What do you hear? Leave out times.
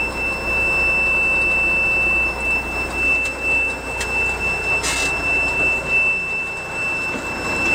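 A steady high-pitched tone in the cab of a 1990 M931A2 military truck tractor, with a few sharp clicks and knocks.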